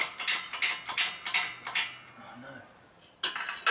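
Steel parts clinking and knocking together on a hydraulic press bed as a crankshaft and socket are lined up: a quick run of metallic taps, then a cluster of louder clanks near the end that ring briefly.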